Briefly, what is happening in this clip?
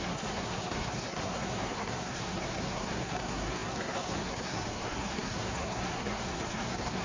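Heavy rain falling steadily, a loud, even hiss with no breaks or separate claps.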